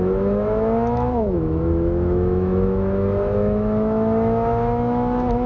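A 2022 Subaru BRZ's 2.4-litre flat-four accelerating hard, heard from inside the cabin. The engine note climbs, drops as the six-speed Aisin automatic upshifts about one and a half seconds in, climbs again, and drops with another upshift near the end.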